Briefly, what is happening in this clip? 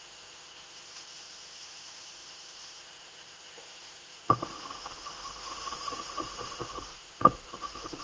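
Blue paper shop towel buffing a black-dyed vegetable-tanned leather sheath, wiping off the dye residue left on the leather. It comes in spells of quick back-and-forth rubbing strokes.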